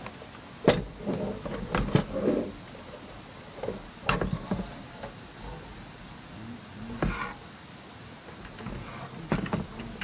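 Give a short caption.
Handling noise of a Maxbutane Fold Range folding portable gas stove being drawn from its fabric carry bag and unfolded: irregular metal clicks and knocks as its folding panels and pot supports are swung out and snap into place.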